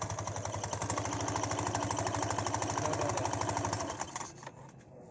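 Yamaha NMAX scooter engine running with the CVT cover off and a loud, fast rattling clatter from the front drive pulley. The nut on the crankshaft is loose, so the pulley wobbles. The noise stops about four seconds in.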